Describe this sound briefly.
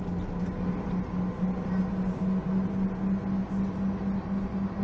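Solaris Urbino 12 city bus heard from inside while riding.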